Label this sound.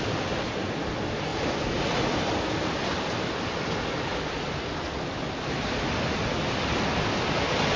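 ocean waves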